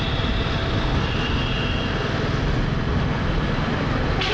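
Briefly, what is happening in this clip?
Motorcycle ride with steady wind rush on the microphone over the engine running, a dense low rumble throughout.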